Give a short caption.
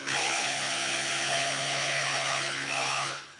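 Techniglass Grinder stained-glass grinder running with a steady motor hum while a strip of art glass is fed along the straight edge guide and ground against the spinning bit, a dense gritty hiss over the hum.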